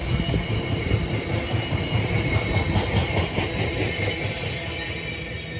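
Freight train tank wagons rolling past on the rails: a steady rumble of wheels over the track with faint high ringing tones, easing a little as the last wagon goes by near the end.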